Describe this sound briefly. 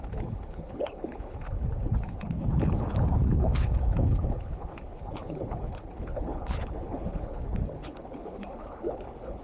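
Canoe being paddled: water splashing and lapping at the hull and paddle.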